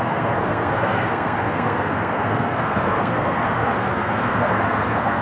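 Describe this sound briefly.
Steady outdoor background rumble and hiss that neither rises nor falls.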